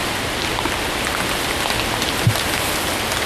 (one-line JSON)
{"title": "水上巷, 桃米里 Puli Township - raindrop", "date": "2016-03-24 09:47:00", "description": "In the woods, raindrop\nZoom H2n MS+XY", "latitude": "23.94", "longitude": "120.92", "altitude": "614", "timezone": "Asia/Taipei"}